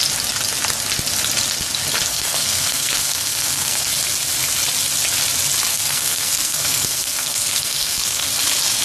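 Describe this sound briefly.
Stir-frying in a wok: a steady sizzle of food in hot oil, with frequent light clicks and scrapes of the spatula against the pan.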